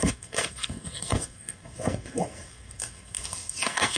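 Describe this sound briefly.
A tarot deck being shuffled by hand.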